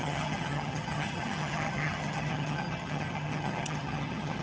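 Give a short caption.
Freight train's hopper wagons rolling past, their steel wheels running on the rails with a dense, steady rumble. The rumble slowly fades as the wagons draw away.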